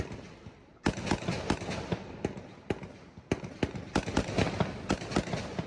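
Fireworks going off: a dozen or so sharp cracks and bangs in irregular succession, coming thick and fast from about a second in after a brief lull.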